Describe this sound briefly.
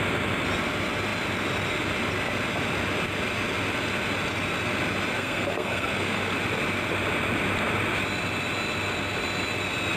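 Small electric drive motors of a gantry robot running with a steady mechanical whir and a faint high whine as the carriage travels along its rail.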